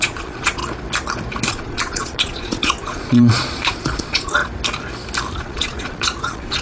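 Close-up chewing of spicy stir-fried pork intestines (gopchang): wet mouth clicks and smacks, irregular, a couple to a few a second. One short low hum from the eater comes about halfway and is the loudest sound.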